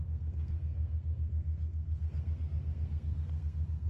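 Loud, steady low rumble that throbs evenly about five to six times a second, like an engine running.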